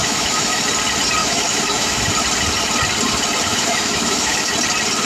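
Steady mechanical drone with faint high whining tones over it.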